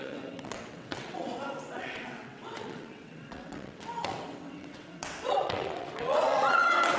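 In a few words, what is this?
voices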